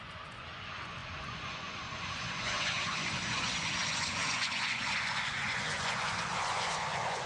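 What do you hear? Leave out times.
An aircraft flying past.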